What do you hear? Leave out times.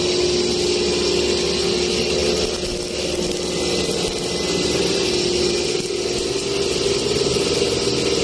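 Bubble-wrap production line running.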